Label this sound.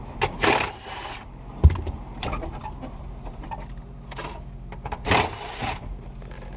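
power drill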